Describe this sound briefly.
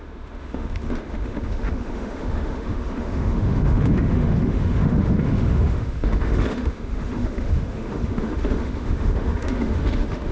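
Mountain bike riding a dirt singletrack trail: wind rushing over the microphone and tyres rolling.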